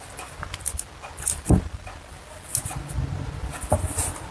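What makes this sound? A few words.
bangle handling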